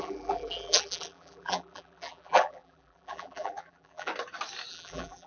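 Irregular plastic clicks, knocks and rattles as the unbolted plastic front fairing and meter cowl of a Bajaj Pulsar 220 are handled and worked loose by hand, with the sharpest knocks about a second in and about two and a half seconds in.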